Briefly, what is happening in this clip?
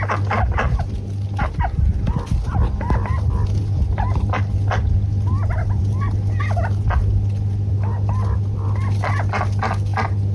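Indian runner ducks chattering.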